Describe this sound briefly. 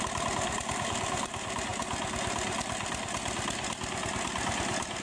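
Single-cylinder diesel engine of a two-wheel hand tractor running steadily under ploughing load in a flooded rice paddy, with a fast, even chugging.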